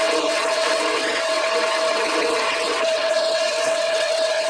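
Wood lathe running steadily with a constant motor hum, while a hand chisel cuts the spinning beech blank with a steady hiss.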